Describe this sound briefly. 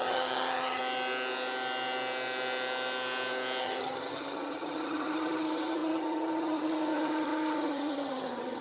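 Makita 2012NB portable thicknesser's 1650-watt motor and cutter block running with a high whine.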